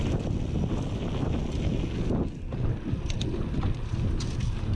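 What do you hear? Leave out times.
Wind buffeting the camera microphone of a mountain bike descending fast on dirt singletrack, over a steady rumble of tyres on the trail. Scattered sharp clicks and rattles from the bike come through.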